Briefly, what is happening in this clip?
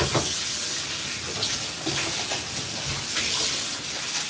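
Kitchen tap running into a stainless steel sink while things are rinsed and handled.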